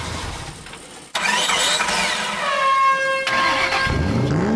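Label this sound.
engine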